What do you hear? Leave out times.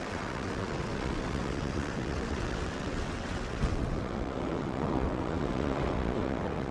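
Ocean surf washing and breaking against coastal rocks: a steady rushing wash that swells and eases, with wind buffeting the microphone.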